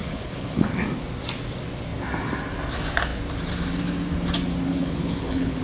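Light, scattered clicks and taps of small wooden popsicle sticks being handled and set down on a foam mold, over a faint steady hum.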